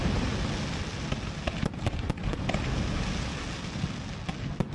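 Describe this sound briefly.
Aerial fireworks display by Pirotecnia Valenciana: a dense, unbroken barrage of bangs and crackle with a constant low rumble.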